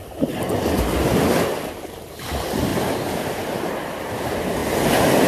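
Surf breaking and washing up a beach in three swelling surges of noise, the last and loudest near the end, with wind on the microphone.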